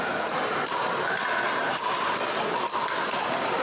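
Pickleball paddles striking a hard plastic ball in a doubles rally: a run of sharp pops, roughly two a second, in a large gym.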